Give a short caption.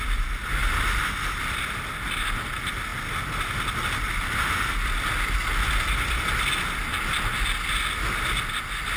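Steady scraping hiss of a rider sliding fast over packed, groomed snow, with wind buffeting the microphone as a low rumble underneath.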